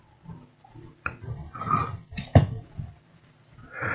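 A few knocks and scrapes as a subwoofer's circuit board is moved and set down on a workbench. The loudest knock comes about two and a half seconds in.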